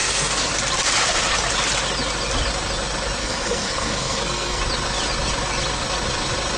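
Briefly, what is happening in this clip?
Safari vehicle's engine idling steadily, with a few short hissing bursts.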